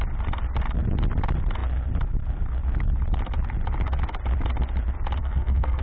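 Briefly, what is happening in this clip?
Mountain bike riding over a rough sandy dirt road: loud wind buffeting on the camera microphone and a continuous, irregular rattle and knocking of the bike and camera mount jolting over the ruts.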